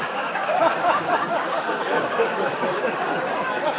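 Indistinct chatter of several voices talking over one another, with chuckling, and laughter near the end.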